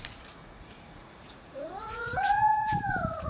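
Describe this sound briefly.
Young children squealing and calling out in play, in short high voices that rise and fall, with a few long drawn-out shrieks. A low rumble on the microphone comes and goes.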